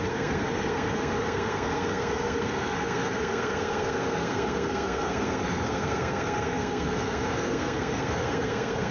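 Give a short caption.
CFR electric locomotive with its train running, a steady rumble with a constant hum over it.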